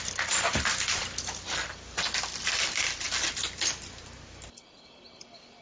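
A run of irregular clicks and crackles over a low hum, thinning out and stopping about four seconds in.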